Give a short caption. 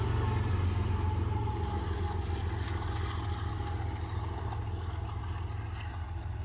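Steady low rumble of a passing freight train and its diesel locomotives, with a faint thin tone that sinks slightly in pitch.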